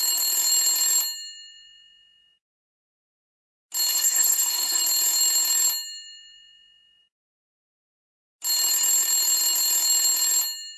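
Vintage telephone bell ringing in three rings of about two seconds each, a few seconds apart. Each ring cuts off and leaves the bell sounding on briefly as it dies away.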